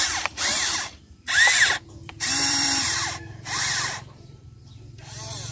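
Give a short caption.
Small electric motors and gearboxes of a radio-controlled Volvo excavator whining in stop-start bursts as the boom, arm and bucket move and the upper body swings.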